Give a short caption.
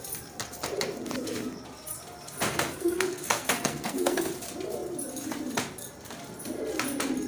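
White Baghdadi pigeons cooing, a low coo repeated over and over, with the cock bowing and tail-dragging in courtship display.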